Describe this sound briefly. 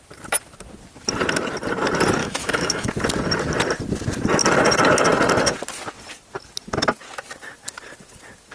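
Intermittent metallic clinks, knocks and scrapes as the parts of a Record Power DML320 wood lathe and the spanners and Allen keys used on them are handled and fitted together.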